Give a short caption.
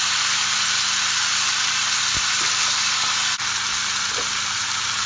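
Chicken pieces frying in hot fat in a stainless-steel skillet, sizzling steadily, with a few faint clicks.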